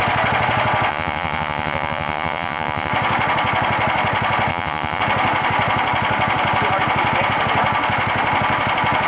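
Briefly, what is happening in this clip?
Engine of a homemade bandsaw sawmill running steadily.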